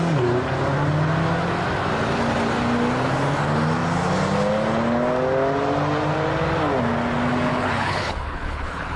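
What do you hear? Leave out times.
BMW performance cars' engines and exhausts under hard acceleration: first a rising engine note stepping up through several quick gear changes.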